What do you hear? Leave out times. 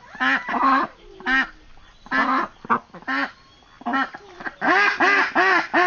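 Domestic ducks quacking in short, repeated calls.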